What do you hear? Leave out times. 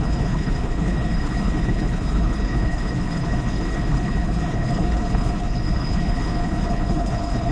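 Helicopter in flight, its rotor and turbine engine running steadily: a continuous high whine over a low rumble.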